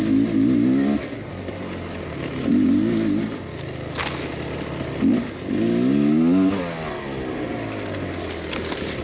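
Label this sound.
dirt bike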